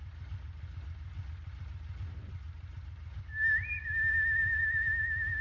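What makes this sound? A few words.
whistling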